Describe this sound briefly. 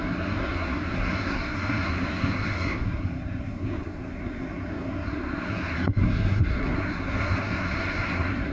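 Airflow rushing over the camera microphone during a paraglider flight, a steady windy noise that swells and eases.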